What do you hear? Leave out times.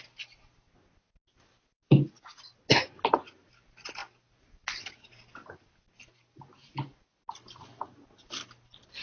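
Scattered clicks, taps and light knocks of hands handling painting supplies on a tabletop, including a small plastic paint pot with a snap-on lid being opened.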